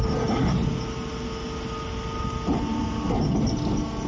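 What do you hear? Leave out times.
Hydraulic baling press running with a steady hum of several tones.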